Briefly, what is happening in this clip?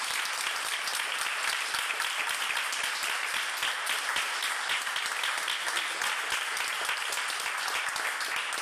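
A small audience applauding steadily, with dense rapid handclaps, some of them close by.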